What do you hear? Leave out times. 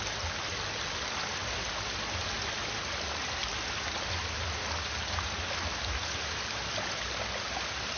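Steady rush of a small stream running over rocks into a pool, an even hiss of moving water without a break.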